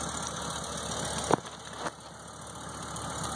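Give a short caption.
A valve stem and a dial tire pressure gauge being handled at a car tire.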